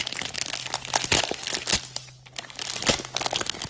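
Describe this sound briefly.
Clear plastic toy packaging crinkling and tearing as it is handled and pulled open.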